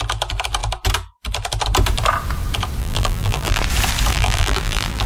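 Rapid, irregular clicking of keys being typed on a computer keyboard, with a short break about half a second in.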